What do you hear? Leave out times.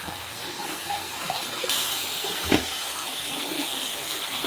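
Tap water running into a plastic bowl of tomatoes and splashing as they are rubbed clean by hand.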